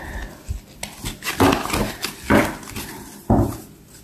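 A tarot deck being riffle-shuffled by hand: three quick riffles of cards about a second apart, with softer rustling of the cards between them.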